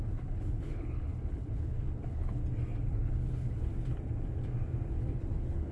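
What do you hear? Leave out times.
Road noise heard from inside a moving car's cabin: engine and tyre rumble that grows steadily louder as the vehicle picks up speed.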